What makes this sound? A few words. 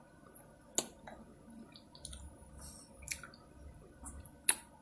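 baby sucking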